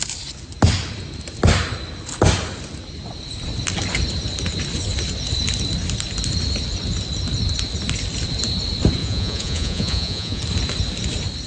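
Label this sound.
wood chopping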